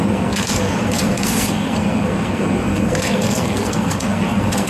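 A knife cutting and scraping the peel off a raw green banana: two clusters of short scraping strokes over a steady low hum.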